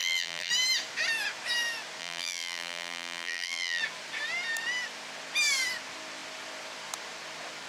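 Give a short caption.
A group of laughing gulls calling: drawn-out, rising-and-falling wailing calls.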